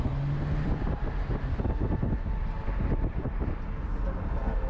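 Car driving along: steady road rumble with wind buffeting the microphone in irregular gusts.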